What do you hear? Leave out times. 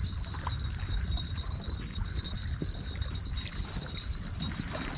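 Wind rumbling on the microphone, with a steady faint high tone and scattered light ticks.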